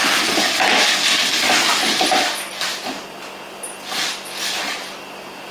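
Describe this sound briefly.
A dog's hollow tube toy rolling, clattering and knocking across a lino floor as a German Shepherd noses and paws it, with sharp clicks throughout. The clatter comes in two long spells with a quieter stretch between them.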